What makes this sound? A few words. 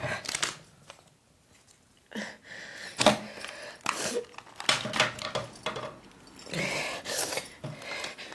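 paper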